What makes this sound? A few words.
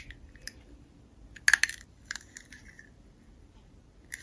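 eggshell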